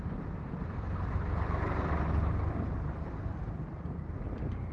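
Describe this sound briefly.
Motor vehicles passing close by on a street.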